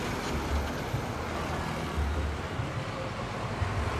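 A Hino Ranger diesel box truck passing close by and pulling away, its engine and tyres heard over steady road traffic with motorbikes, with an uneven low rumble throughout.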